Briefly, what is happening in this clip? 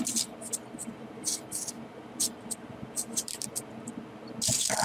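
Folded paper units of a modular 3D origami model being handled and pushed into place: a run of light paper ticks and rustles.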